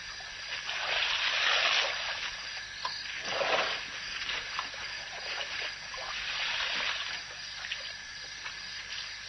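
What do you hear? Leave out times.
Elephants drinking and wading at a waterhole.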